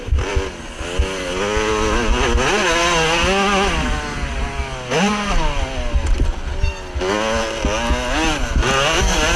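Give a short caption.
Motocross bike engine revving hard and easing off again and again as the rider works through the gears and corners, heard close up from on board.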